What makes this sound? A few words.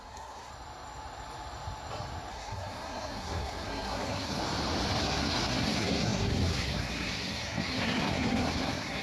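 train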